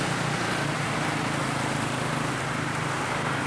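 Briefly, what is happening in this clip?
Tour coach and a car driving on a road: a steady engine hum under continuous road and tyre noise.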